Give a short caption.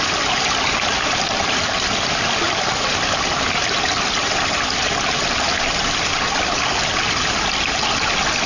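Shallow rocky stream running over stones: a faint, steady rush of water with small splashes and trickles.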